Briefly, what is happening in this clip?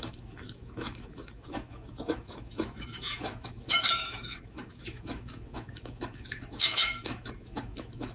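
Close-up mouth sounds of a person eating rice and vegetables by hand.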